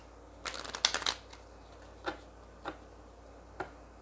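A deck of oracle cards being shuffled by hand: a quick flurry of card clicks about a second in, then three single sharp card snaps over the next few seconds.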